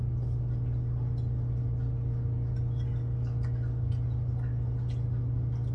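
Light ticks of a spoon and chopsticks against ceramic bowls, with quiet chewing, during a meal of sujebi. A steady low hum runs underneath.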